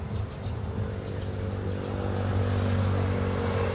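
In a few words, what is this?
engine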